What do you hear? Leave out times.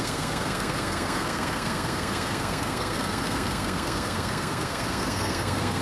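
Steady street traffic noise with vehicle engines running.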